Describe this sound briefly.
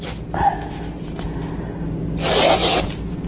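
Paper envelope flap being torn open by hand: a few soft paper rustles.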